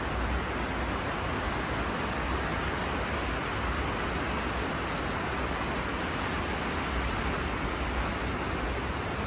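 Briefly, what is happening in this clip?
Ocean surf as a steady, even rush of noise, with no separate wave breaks standing out.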